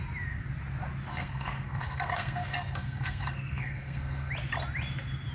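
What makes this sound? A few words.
haversack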